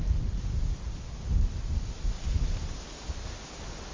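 Low, uneven rumble of wind buffeting the microphone, with a stronger gust about one and a half seconds in.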